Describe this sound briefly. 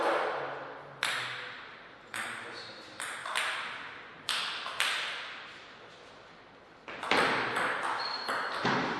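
Table tennis ball being hit back and forth between rubber paddles and bouncing on the table during two rallies. Each hit is a sharp click that rings out briefly in the hall.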